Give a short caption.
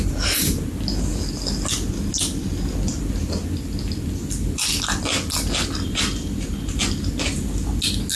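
Close-miked eating.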